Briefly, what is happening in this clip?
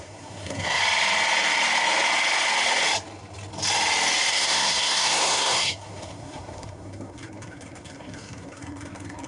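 Bench drill press boring into pallet wood with a 40 mm Forstner bit, in three loud cutting passes broken by short pauses as the bit is lifted.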